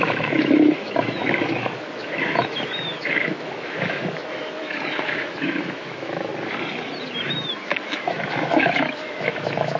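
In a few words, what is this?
lion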